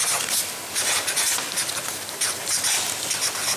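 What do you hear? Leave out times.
Felt-tip pens writing on card: quick, uneven scratching strokes across the paper, a few of them louder than the rest.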